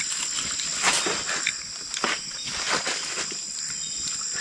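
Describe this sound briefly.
Steady, high-pitched chorus of night insects such as crickets, with scattered close-by clicks and rustles from hands handling a knife and food.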